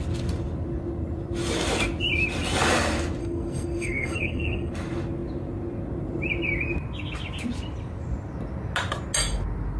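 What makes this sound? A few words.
bird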